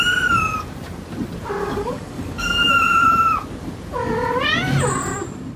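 Domestic cat meowing: several thin, high meows, each under a second long, the last one rising in pitch.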